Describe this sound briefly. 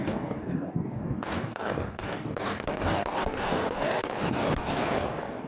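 Consumer aerial fireworks launching and bursting overhead, a dense run of sharp crackling pops and bangs. They come in three thick clusters.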